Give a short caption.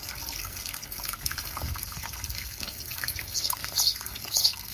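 Water from a small fountain pump splashing and trickling steadily into a turtle tank.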